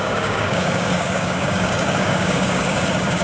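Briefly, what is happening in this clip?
Heavy farm machinery running steadily under load: a John Deere 9780 CTS combine harvester cutting and threshing corn, and John Deere tractors driving a corn mill. The engine pitch and the mix change abruptly several times.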